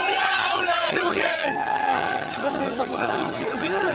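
Large crowd of demonstrators shouting slogans together, many voices at once, loud and unbroken.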